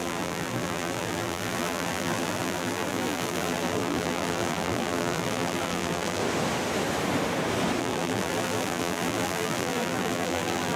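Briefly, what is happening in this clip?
Rough sea waves surging and breaking against a concrete seawall, a continuous loud wash of surf.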